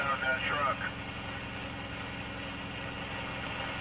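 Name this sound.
CB radio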